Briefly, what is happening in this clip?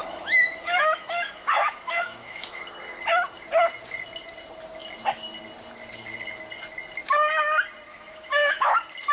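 Pack of beagles baying on a rabbit's track.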